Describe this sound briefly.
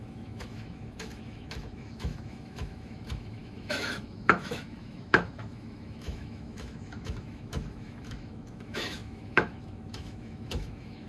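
Knife cutting scallions on a cutting board: scattered knocks of the blade on the board at an irregular pace, with a faint steady hum underneath.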